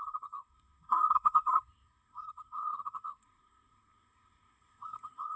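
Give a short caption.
Zebra dove (perkutut) cooing.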